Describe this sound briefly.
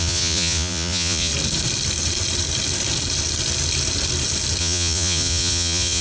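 Tap water running and splashing into a sink while a newborn baby is rinsed.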